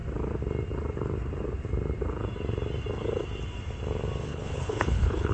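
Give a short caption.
Heavy 7.5 kg domestic cat purring, a deep, steady, pulsing rumble that its owner likens to a tank.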